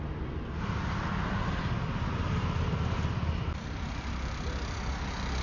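Road traffic passing close by: a steady low rumble, with one vehicle's noise growing louder about a second in and fading away before the four-second mark.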